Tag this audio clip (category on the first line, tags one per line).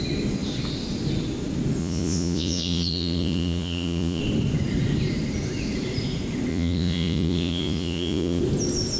Soundscapes > Nature
modified-soundscape
sound-installation
weather-data
raspberry-pi
phenological-recording
natural-soundscape
soundscape
nature
alice-holt-forest
artistic-intervention
Dendrophone
data-to-sound
field-recording